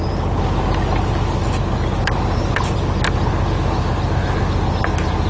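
Boat engine running steadily in a low, even hum as the boat moves along the water, with five short sharp clicks between about two and a half and five and a half seconds in.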